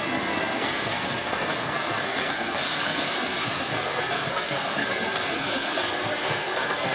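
Passenger coaches of a Russian Railways train rolling past on curved track: a steady rumble and clatter of steel wheels on the rails, with a brief thin high tone in the first second.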